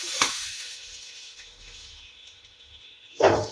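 Oil in a flat frying pan sizzling as fried fish is lifted out with a spatula, the sizzle dying away over the first second, with a light click about half a second in. A short knock comes about three and a half seconds in.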